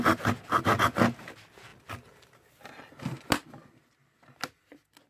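Small hand saw cutting thin plywood in quick, short strokes, about five a second, for the first second and a half, followed by fainter scraping. A single sharp knock comes about three and a half seconds in.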